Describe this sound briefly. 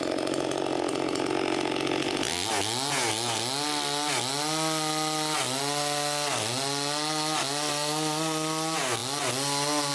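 Two-stroke petrol chainsaw running.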